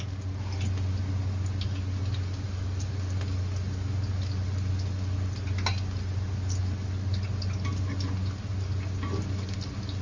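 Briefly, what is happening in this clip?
Corn fritter batter deep-frying in hot oil in a pan, a steady sizzle over a steady low hum. A few sharp clicks of a metal spoon against the pan as more batter is spooned in.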